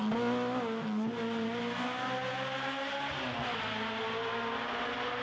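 Race-prepared Suzuki hatchback's engine held at high revs as the car powers away through a bend, a steady note with small dips in pitch.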